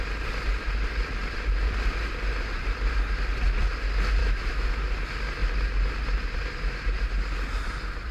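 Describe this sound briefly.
Wind buffeting a helmet-mounted camera on a moving motorcycle, a heavy low rumble over the bike's engine and tyre noise.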